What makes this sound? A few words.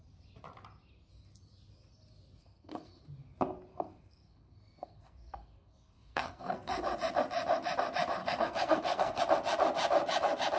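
hacksaw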